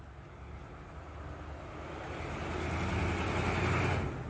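A motor vehicle drives by, its engine rumble and road noise growing steadily louder to a peak about four seconds in, then dropping off sharply.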